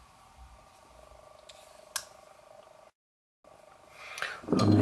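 A single short, sharp click from a folding pocket knife being handled, about two seconds in, against otherwise faint handling noise.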